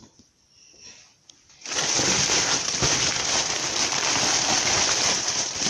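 Plastic bag and packaging rustling and crinkling as groceries are handled. It starts abruptly about one and a half seconds in, after faint handling sounds, and goes on steadily.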